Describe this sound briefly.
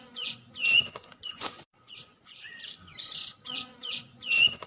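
Bird calls played in a loop as a trapping lure.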